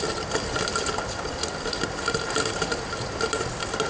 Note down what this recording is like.
Rain droppings in the walled-in gutter as heard inside the house, close to the flor